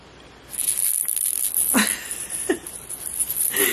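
The rattle of a Ryan & Rose Cutie Teether, a silicone bead baby teether, being shaken and handled as it comes out of its plastic pouch. A single click comes first, then from about a second in a fast, high patter and rustle.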